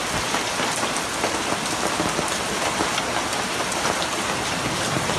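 Heavy rain falling steadily, with rainwater streaming and splashing down a rain chain from the roof gutter and scattered sharp drips.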